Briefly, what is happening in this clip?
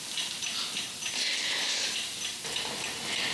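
A clock ticking steadily in a quiet room.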